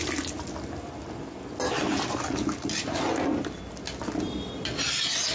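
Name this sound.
stirring pot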